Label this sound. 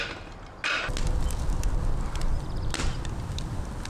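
wooden slats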